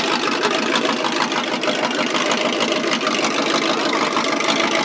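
A ride monster truck's engine idling steadily.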